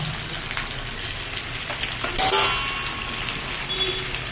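Chicken frying in a kadhai with a steady sizzle. About two and a half seconds in, a single sharp metallic clank with a brief ring as the steel mixer jar knocks against the pan while the ground masala paste is tipped in.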